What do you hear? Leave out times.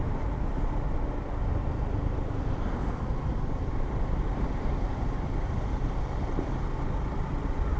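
Wind rumbling on the microphone of a moving motorcycle, with the engine running underneath, as vehicle horns honk several times.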